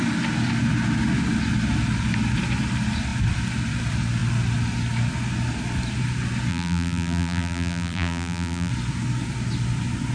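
A steady low rumble with a hum under it, and a few faint, short high chirps now and then.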